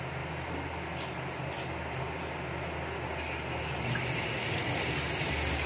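Coconut-milk adobo sauce simmering and bubbling in a frying pan on a gas burner, over a steady low hum. A few soft pops come about half a second in, and the bubbling hiss swells for a few seconds past the middle.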